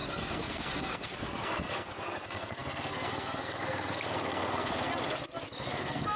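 Small motorbike engine running at low speed, heard from on the bike, with a rapid even pulsing, under busy street noise and voices.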